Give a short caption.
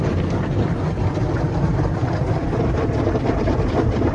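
Foam wash brushes of a Belanger tunnel car wash scrubbing and slapping against the car's glass and body with water spraying, heard from inside the car's cabin.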